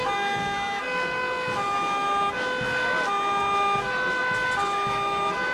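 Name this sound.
siren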